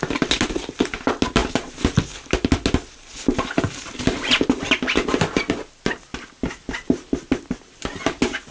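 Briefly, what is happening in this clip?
Gloved hands rubbing, scratching and tapping over the sides of a leather handbag close to the microphone.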